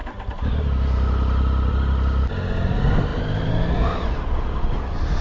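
Triumph Speed Triple's three-cylinder engine running at a steady low idle, then revving up as the motorcycle pulls away, its pitch rising about halfway through.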